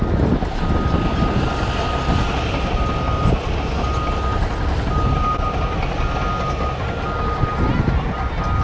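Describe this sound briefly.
Heavy tracked construction machinery running with a deep, steady rumble, while a backup alarm beeps in a regular on-off pattern through most of it.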